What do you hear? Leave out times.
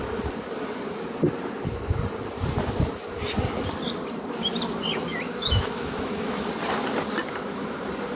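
Honeybees buzzing around an opened hive: a steady hum of many bees, with a few faint knocks scattered through.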